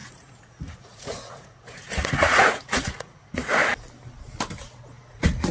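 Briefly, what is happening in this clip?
A cat pawing and scratching at bubble wrap and cardboard inside a box: irregular crinkling and scratching, with a couple of dull thumps against the box.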